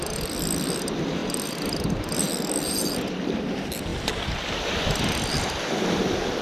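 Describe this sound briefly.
Strong wind buffeting the microphone, with waves washing over sea rocks underneath.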